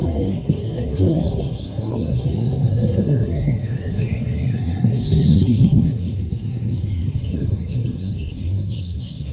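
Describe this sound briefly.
Outdoor evening ambience: many small birds chirping and twittering, high-pitched short calls all through, over a steady low rumble.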